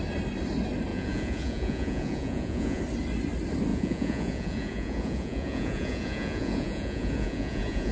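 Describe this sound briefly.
Intermodal freight train cars rolling steadily past close by: a continuous rumble and clatter of steel wheels on rail.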